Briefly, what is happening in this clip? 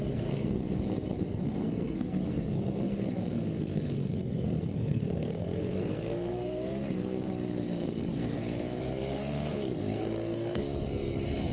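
Pit bike's YX140 single-cylinder four-stroke engine ridden hard on track, heard from on board: the revs climb and fall again and again as the rider accelerates and backs off, over a steady rush of wind on the microphone.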